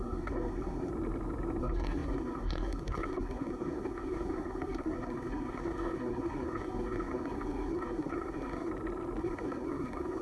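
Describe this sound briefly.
Mounted camera on a two-wheeler rolling over pavement: a steady hum and low wind rumble.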